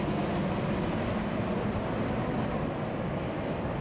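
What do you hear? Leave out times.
Jet engines of a Lion Air airliner on landing approach passing low overhead.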